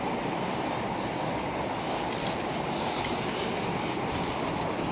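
Rushing mountain river running over rocks: a steady, even rush of water.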